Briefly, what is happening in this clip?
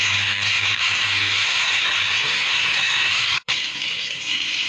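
A pot of water with fish pieces heating on an induction hob and coming to the boil: a steady hissing and bubbling over a low hum.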